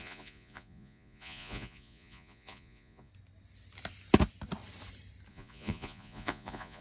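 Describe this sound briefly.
Shrink-wrapped plastic CD jewel case being handled and turned over: the cellophane wrap crinkles and rustles under the fingers.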